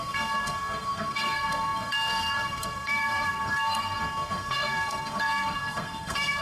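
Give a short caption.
Steam locomotive #242 working under steam.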